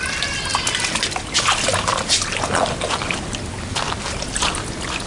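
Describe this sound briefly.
A Rottweiler splashing and pawing in the shallow water of an inflatable paddling pool: a string of irregular splashes and drips.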